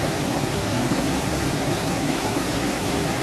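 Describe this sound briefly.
River water rushing over a low concrete weir: a loud, steady rush of falling white water.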